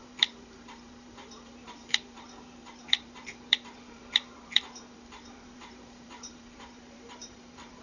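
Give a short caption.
Key presses on an HTC Droid Eris's touchscreen keyboard while a login is typed.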